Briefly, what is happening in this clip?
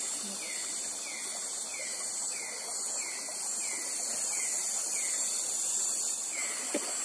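Night insect chorus of crickets and other insects, a dense steady high shrilling over river water rushing.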